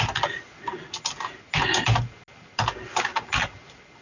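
Computer keyboard typing, in four or five short runs of keystrokes with brief pauses between them.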